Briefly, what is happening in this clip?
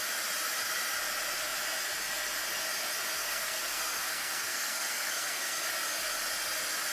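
Craft heat wand running steadily, its fan blowing hot air over a wet acrylic pour to burst the air bubbles in the paint.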